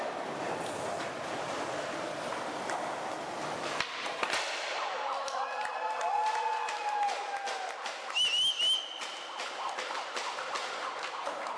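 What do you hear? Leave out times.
Skateboard rolling on a tiled floor with sharp board clacks amid crowd noise.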